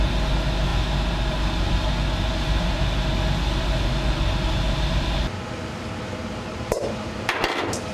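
Commercial gas wok burner running steadily with a low rumble, while water drips from a perforated ladle into the wok. The loud running drops away suddenly about five seconds in. A few sharp metal clinks follow near the end, a metal bowl against the wok.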